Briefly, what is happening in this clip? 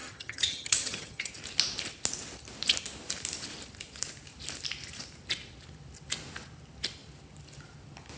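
Thin plastic piping bag crinkling and crackling in the hands as it is opened and squeezed.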